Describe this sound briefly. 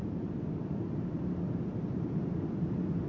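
Steady cabin noise of a Boeing 787-9 airliner in flight: a low, even rush of airflow and engine noise.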